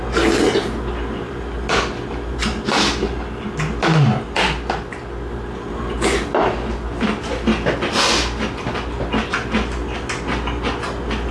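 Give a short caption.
A metal spoon clinking and scraping against a ceramic soup bowl while eating beef bone soup.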